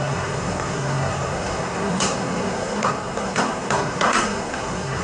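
Pakoras deep-frying in hot oil in a steel kadhai, a steady sizzle over a low hum. A metal slotted spatula clinks sharply against the steel pan about six times, between roughly one and a half and four and a half seconds in.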